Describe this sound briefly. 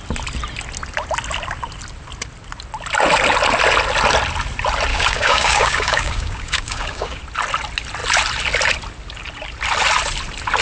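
Shallow muddy water stirred by hands and a plastic basket while groping for fish.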